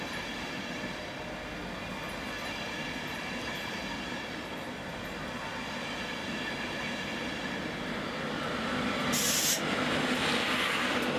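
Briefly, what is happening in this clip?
InterCity 225 electric train's Mark 4 coaches rolling past, a steady rumble of steel wheels on rail with a faint steady whine.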